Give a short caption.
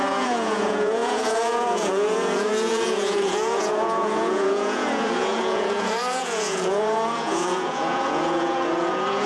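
Several midget race cars running together on a dirt oval, their engines revving up and down so that many pitches overlap, repeatedly rising and falling.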